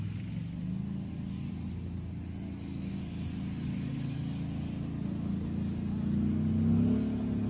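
Tank engine running with a steady low hum, then revving up in pitch and loudness near the end as the throttle is opened.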